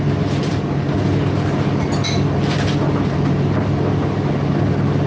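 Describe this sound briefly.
Indesit IDC8T3 condenser tumble dryer running mid-cycle: a steady hum from the motor and turning drum.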